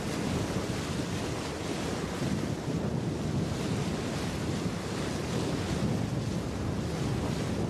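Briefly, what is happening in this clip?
Wind buffeting the camcorder's microphone outdoors by the river: a steady low rushing noise with no let-up.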